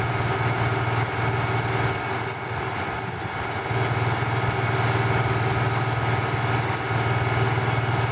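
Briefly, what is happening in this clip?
Boom truck's Cummins N14 inline-six diesel running to power the boom's hydraulics, with a whine that wavers up and down in pitch as the boom and hoist are worked.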